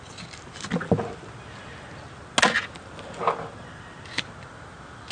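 Knife working through a plucked chicken's leg joint on a plastic table, with scattered small clicks and knocks as the leg is bent and cut; one sharp knock a little over two and a half seconds in is the loudest.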